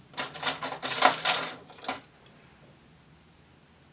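Quick run of sharp metallic clicks and rattles lasting about two seconds, from hands working at a domestic knitting machine's metal needle bed.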